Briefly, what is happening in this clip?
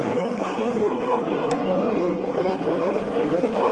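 Several winged sprint cars' V8 engines running hard in a race on a dirt oval, their pitch rising and falling continuously as the cars lap past and throttle on and off through the turns.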